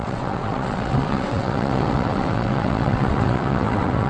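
Steady road noise heard from inside a moving car: tyres on the road and the engine running at cruising speed.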